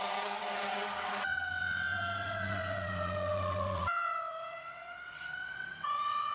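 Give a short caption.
Emergency vehicle sirens in a series of abrupt cuts: rising and falling wails, a fast warbling yelp, a brief steady blare like a horn.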